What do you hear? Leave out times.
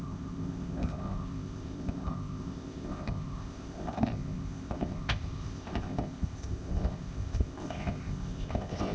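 Steady low rumble.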